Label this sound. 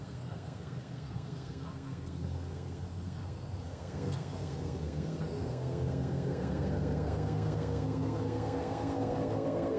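motor vehicle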